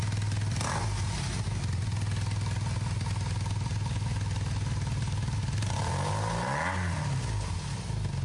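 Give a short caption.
BMW R nineT's boxer twin running through a Remus Mesh Double stainless-steel twin silencer, idling steadily. Two sets of short throttle blips, each revving up and dropping straight back to idle.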